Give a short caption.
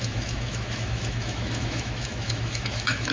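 Westclox Scotty pin-pallet pocket watch ticking, a fast, even run of faint ticks over a steady low hum.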